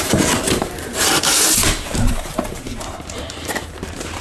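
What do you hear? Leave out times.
Cardboard shipping box being opened by hand: a few knocks and scrapes.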